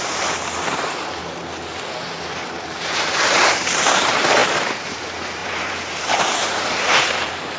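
Wind blowing across the camera microphone, a steady rush that swells into stronger gusts around three and a half seconds in and again around seven.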